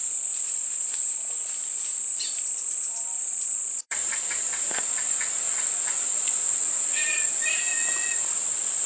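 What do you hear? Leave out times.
A steady, high-pitched insect drone runs throughout.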